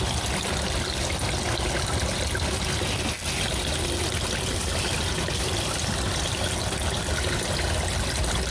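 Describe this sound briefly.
Shallow woodland stream trickling steadily over stones and leaves, with a steady low rumble underneath.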